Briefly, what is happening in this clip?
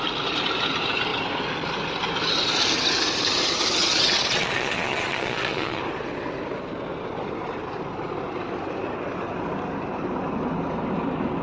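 Engine of a truck-mounted water-well drilling rig running steadily.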